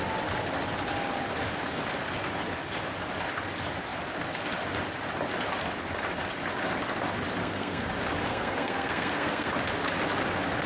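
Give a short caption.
Steady rain falling over a street and buildings, with scattered sharp ticks of drops striking close by.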